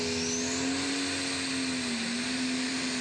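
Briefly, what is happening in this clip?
Super Stock diesel pulling tractor, a red International, running under full load while pulling the sled.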